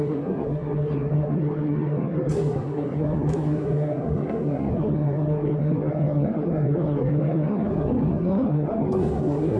Inside the beautiful old theatre building. The sound of the audience first clapping then watching noisily the beginning of a dance show.
international city scapes - social ambiences and topographic field recordings